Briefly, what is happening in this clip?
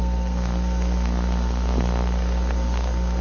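Steady electrical mains hum under an even hiss, with no programme sound: the noise floor of an old VHS tape transfer.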